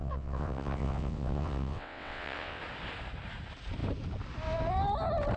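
Wind buffeting a moving snowboarder's camera microphone as a heavy, rumbling noise. About one and a half seconds in it eases to a softer, higher hiss, and the rumble returns about two seconds later.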